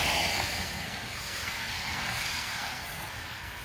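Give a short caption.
A vehicle passing.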